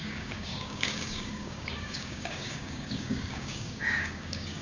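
Fingers mixing rice and curry on a plate: soft squelching with light clicks. About four seconds in, a short bird call.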